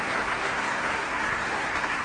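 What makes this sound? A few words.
applause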